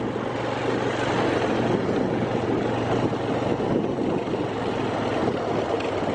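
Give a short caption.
Four-wheeler (ATV) engine running steadily while it is ridden over gravel.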